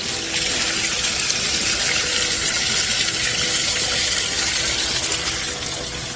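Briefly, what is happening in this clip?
Water running steadily, a constant rush without a break.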